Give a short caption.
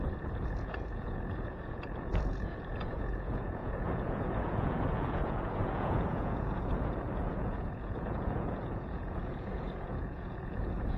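Wind buffeting the microphone of a bicycle handlebar camera while riding, a steady low rumbling noise mixed with road noise.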